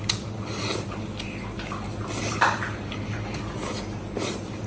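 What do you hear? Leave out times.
Close-miked eating: a man biting and tearing meat off a glazed pork rib bone and chewing, with scattered wet smacks and sharp clicks over a steady low hum.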